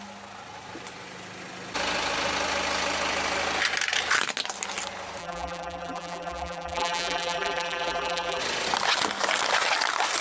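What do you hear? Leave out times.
A car's tyre rolling slowly over plastic toys and drink bottles and crushing them: about five bursts of cracking and crunching plastic, with liquid spraying from the burst bottles. Between the bursts the car's engine idles steadily.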